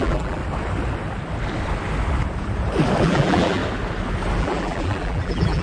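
Small waves washing on the shore, with wind rumbling on the microphone; one wash swells louder about three seconds in.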